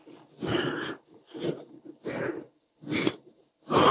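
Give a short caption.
A man breathing hard with exertion during a set.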